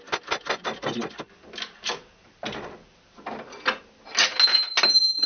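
Steel crankshaft and press-fixture parts clicking and knocking as they are shifted into place by hand. About four seconds in comes a cluster of sharper metal clinks with a high ringing.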